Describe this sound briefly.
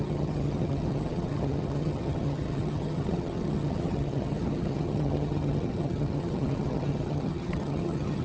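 Yamaha R15M's single-cylinder engine held steady near top speed in sixth gear, under heavy wind rush on the onboard microphone. The pitch neither rises nor falls.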